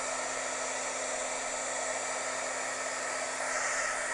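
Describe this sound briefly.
Electric heat gun running steadily, its fan blowing hot air over a freshly poured layer of acrylic paint mixed with silicone, to bring cells up in the paint.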